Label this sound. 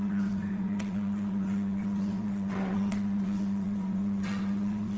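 meat kneading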